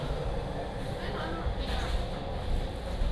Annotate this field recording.
Traditional markets, Preparing for rest